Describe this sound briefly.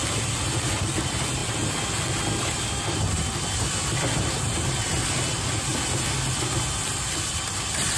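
A low steady hum.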